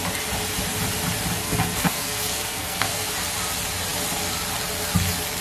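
Shimeji mushrooms and sliced onion frying in butter in a pan, giving a steady sizzling hiss. A silicone spatula stirring them makes a few soft scrapes and knocks.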